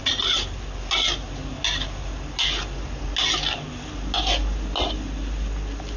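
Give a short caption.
Metal spatula scraping and clinking against a wok while stirring water spinach in broth, about eight quick strokes at uneven intervals.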